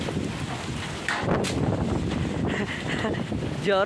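Storm wind buffeting the phone's microphone: a heavy, steady rushing noise, strongest in the low range.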